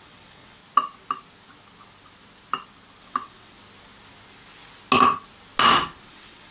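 Metal tool tapping on a thick aluminium plate as hole positions are marked out: four light clicks, then two louder, sharper strikes with a brief metallic ring near the end.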